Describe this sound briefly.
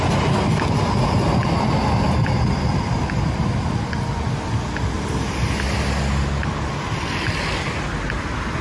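Loud wind buffeting the microphone, a dense low rumble over street traffic noise, starting abruptly.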